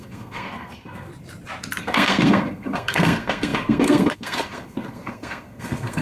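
Knocks and rattles of a stand fan's electric motor and its plastic gearbox housing being handled and pulled apart by hand, in several short bursts through the middle and again near the end.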